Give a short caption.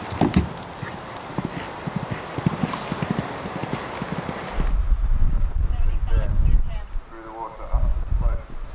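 Event horse galloping across grass on a cross-country course: a quick, uneven run of hoofbeats over a steady outdoor hiss.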